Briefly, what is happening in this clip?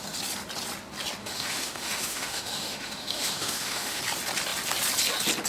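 Wire whisk beating an egg and flour batter in a large stainless steel bowl, the wires rattling fast against the metal.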